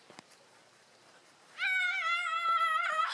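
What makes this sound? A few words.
girl scream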